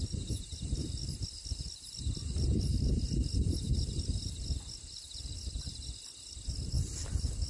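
Insects chirping in steady, evenly pulsing high-pitched trills, over an uneven low rumble that rises and falls.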